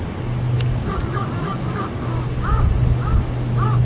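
Short chirping animal calls, each rising and then falling in pitch. A quick run of them comes about a second in, then single calls follow every half second or so, over a steady low hum.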